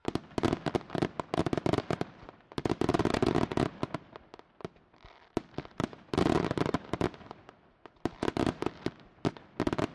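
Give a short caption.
Aerial fireworks display.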